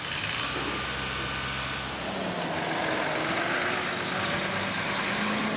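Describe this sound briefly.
Volvo FH articulated lorry driving past close by: its diesel engine running with a slowly shifting note, and tyre noise from the tractor and trailer wheels on the tarmac.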